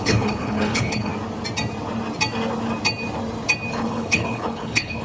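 Belt-driven metal lathe running with a rough cast tractor rear axle tube spinning in its chuck: a steady machine hum with a sharp metallic clink repeating about one and a half times a second.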